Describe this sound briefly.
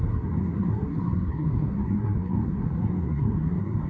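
Steady cabin drone of a Boeing 737's jet engines at low taxi power, a constant low hum with a fainter whine above it.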